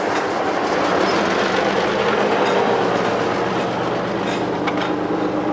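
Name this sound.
diesel locomotive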